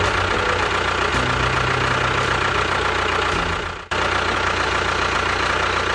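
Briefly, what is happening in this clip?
Tractor engine running steadily at idle with a knocking beat.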